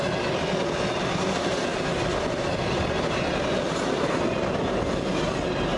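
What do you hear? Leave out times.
Intermodal freight cars carrying semi-trailers rolling past at speed: a steady rumble and rattle of steel wheels on rail, with a faint steady ringing mixed in.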